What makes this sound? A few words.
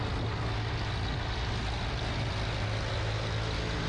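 motorcycle, tractor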